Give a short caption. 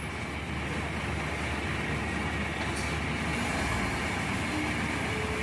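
Ashok Leyland coach's diesel engine running as the bus moves off slowly.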